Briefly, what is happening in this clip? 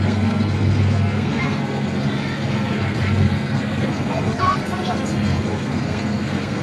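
Steady low engine hum that runs on without change, with a strong constant tone.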